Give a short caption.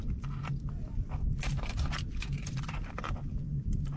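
Irregular sharp clicks and scrapes of a metal crab hook prodding and tapping among shoreline stones and rocks.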